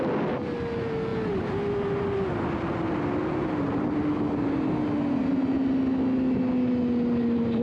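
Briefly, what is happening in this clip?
600 cc sport bike engine at racing speed, heard on board over a heavy rush of noise. Its pitch falls, climbs and holds high for a long stretch.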